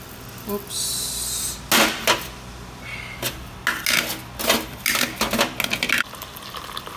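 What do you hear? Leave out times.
A glass instant-coffee jar and a ceramic mug being handled on a tray.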